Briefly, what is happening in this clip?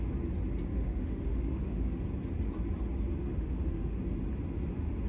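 Boeing 737-800's CFM56-7B engines running at taxi power, heard from inside the cabin as a steady low rumble.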